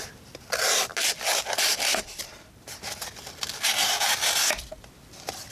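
Folding knife's coated D2 blade sawing through damp corrugated cardboard in short back-and-forth strokes: a run of strokes about a second in, and a shorter run around four seconds in.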